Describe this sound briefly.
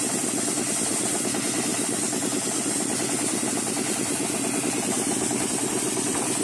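Wet sandblasting rig working: the loud, steady hiss of the sand-and-water jet from the hand nozzle over the steady drone of the rig's belt-driven engine.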